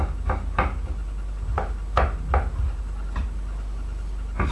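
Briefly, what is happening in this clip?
Chef's knife chopping garlic cloves on a bamboo cutting board.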